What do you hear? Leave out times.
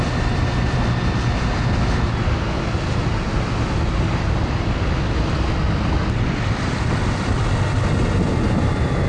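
Motor scooter's engine running under way, with wind and road noise on the microphone.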